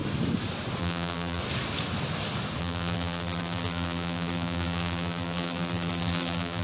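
High-volume reservoir water rushing through a dam's concrete spillway channel after heavy rain, a steady rush. Wind buffets the microphone.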